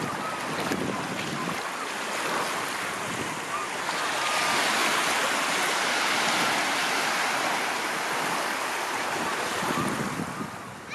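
Small sea waves washing up over sand in the shallows, with wind buffeting the microphone. The sound fades out near the end.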